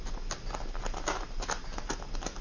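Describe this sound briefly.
Sheet of white vinyl wrap film crinkling and crackling as it is handled and lifted, with many irregular sharp crackles.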